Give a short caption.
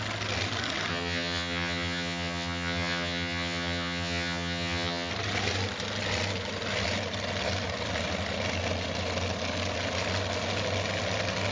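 Multi-engine modified pulling tractor's supercharged engines running at full throttle as it pulls the sled.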